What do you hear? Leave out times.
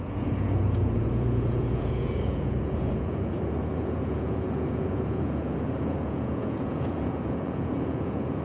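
Steady engine and road noise of a moving vehicle on a paved road, a low rumble with tyre hiss.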